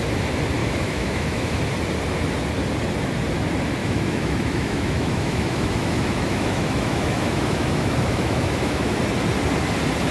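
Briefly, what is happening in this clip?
Loud, steady rushing of the Bhagirathi (the Ganga at Gangotri) in flood, its swollen, muddy current running fast.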